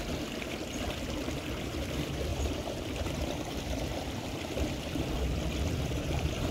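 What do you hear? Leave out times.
Shallow creek water flowing steadily over a rocky bed.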